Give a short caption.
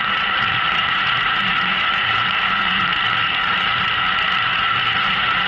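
A row of small electric gear motors turning rotisserie skewers over a charcoal grill, running with a steady whirring whine and a low hum.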